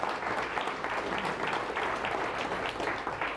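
Audience applauding: many hands clapping in a dense, even patter that dies away near the end.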